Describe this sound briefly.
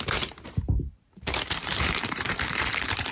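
Thin plastic bag crinkling and crackling as hands cut it open and pull it apart.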